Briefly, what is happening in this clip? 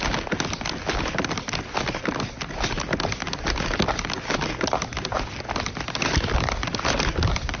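Irregular crinkling and rustling close to the microphone, a dense run of small crackles with no steady tone.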